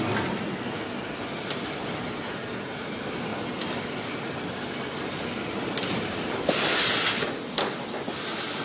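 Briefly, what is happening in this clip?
Factory machinery in an aluminium condenser-tube assembly line: steady mechanical noise.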